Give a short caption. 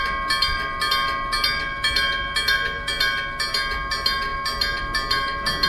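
Electric-bell (denshō) level crossing bell ringing with a rapid, even strike and a ringing tone, sounding its warning for an approaching train.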